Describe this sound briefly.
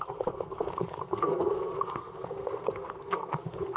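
Underwater sound picked up by a camera in its waterproof housing: a steady, muffled wash of water with frequent small clicks and knocks.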